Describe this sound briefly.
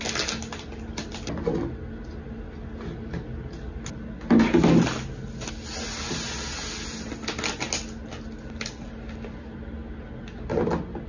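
Clear plastic food storage containers being filled and closed.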